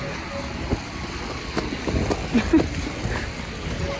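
Outdoor street ambience: a steady rush of wind on the microphone and distant traffic, with a few faint knocks and one short voice sound a little under three seconds in.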